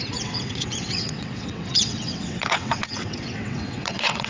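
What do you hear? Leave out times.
Hands working a small screwdriver and the plastic battery cover of a toy stunt motorcycle: a run of light quick clicks and scrapes.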